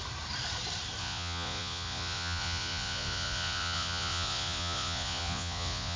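Shallow stream running over stones, a steady hiss, with the faint wavering whine of an RC crawler's electric motor under it.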